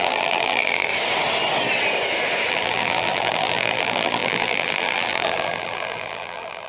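Indian Railways passenger coaches rushing past at speed: a loud, steady noise of wheels on rails. It fades from about five seconds in as the luggage van at the tail passes and the train draws away.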